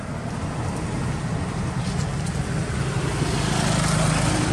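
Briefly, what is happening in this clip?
Road traffic.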